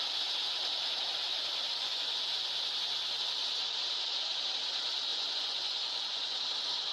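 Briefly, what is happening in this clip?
Summer insect chorus: a steady, high-pitched buzzing hiss that holds level without a break.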